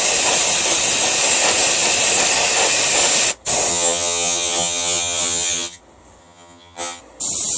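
Airbrush hissing steadily as it sprays paint onto a plastic model. The hiss cuts off for a moment a little over three seconds in, then stops again for about a second and a half near six seconds, with one short spurt in the gap, before starting again.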